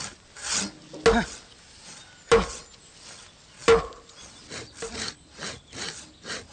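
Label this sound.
hand saw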